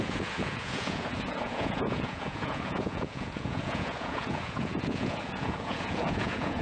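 Small hot-spring geyser erupting: water gushing and splashing in uneven surges, mixed with wind buffeting the microphone.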